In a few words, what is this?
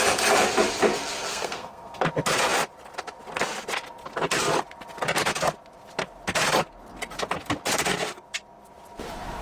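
hand tools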